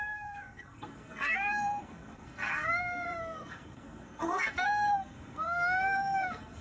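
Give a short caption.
Domestic tabby cat meowing repeatedly.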